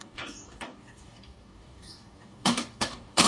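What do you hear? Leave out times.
Metal clicks and clanks from the hinged sheet-metal lid and wire handle of a fish-holding box being worked by hand, irregular.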